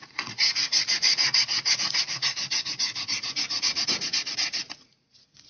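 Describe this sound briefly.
A strip of abrasive cloth is rubbed rapidly back and forth around an iron refrigeration tube, scouring its surface clean so the brazed joint will not leak.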